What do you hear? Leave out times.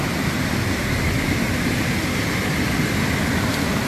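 Waterfall cascading over rock into a pool below: a steady rushing of water.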